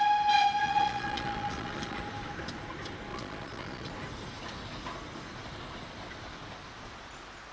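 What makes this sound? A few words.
steam whistle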